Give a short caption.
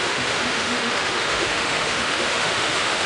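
HO-scale model freight trains rolling along the track: a steady, even rushing hiss of many small metal wheels on the rails as the cars pass.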